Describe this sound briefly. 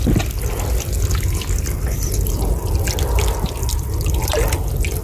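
Water dripping and splashing in small, irregular drops onto stone and soil, over a faint steady low hum.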